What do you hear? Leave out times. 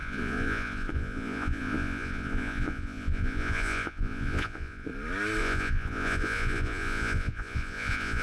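KTM enduro motorcycle engine revving up and down constantly while riding a rough trail.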